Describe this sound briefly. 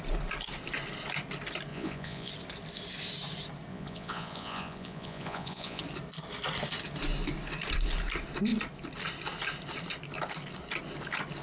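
Close chewing and biting of Chicago-style pizza crust: a string of small crisp, wet mouth clicks.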